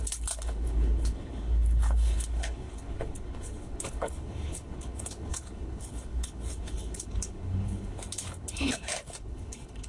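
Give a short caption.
Scissors snipping again and again through tape and paper wrapped around a bottle, with crinkling of the wrapping and handling noise in between.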